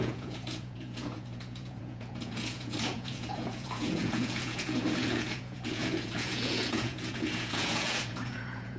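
Gift-wrapping paper being torn and crinkled by hand, in repeated ripping and rustling bursts.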